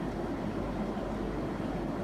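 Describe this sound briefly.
Steady rushing hum of aquarium pumps and filtration, with a low hum beneath and no distinct events.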